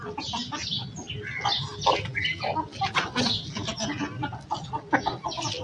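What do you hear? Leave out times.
Flock of Australorp chickens clucking, with many short calls overlapping one another.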